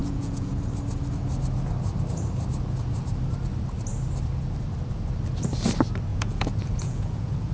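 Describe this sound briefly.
A wax crayon scratching in quick strokes on a coloring-book page.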